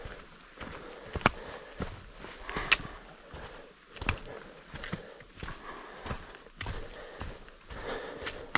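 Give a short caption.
Footsteps of a hiker climbing a rocky forest trail: irregular knocks and scuffs of boots on rock and gravel, at an uneven pace.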